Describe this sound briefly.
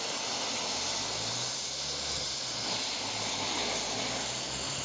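Miniature steam locomotive with its cylinder drain cocks open, blowing off a loud, steady hiss of steam as it starts to move away.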